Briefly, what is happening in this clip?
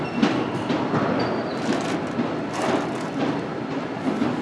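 Echoing racquetball court: scattered sharp ball and racquet impacts off the walls, with indistinct voices.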